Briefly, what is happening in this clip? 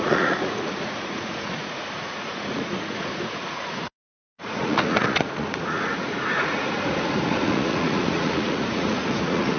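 Steady rain falling in a thunderstorm.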